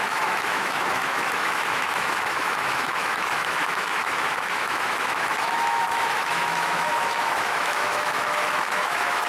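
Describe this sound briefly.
Large audience clapping in a long, steady ovation, dense and unbroken.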